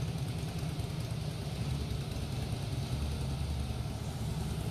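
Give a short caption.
2014 Harley-Davidson Fat Boy's air-cooled Twin Cam 103 V-twin idling steadily through a Screaming Eagle aftermarket exhaust, a deep, low-pitched sound.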